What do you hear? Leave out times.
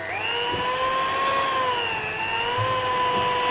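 Electric hand mixer running with its beaters in chocolate cake batter, a motor whine that wavers up and down in pitch.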